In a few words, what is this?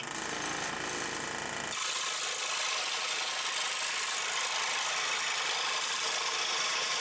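scroll saw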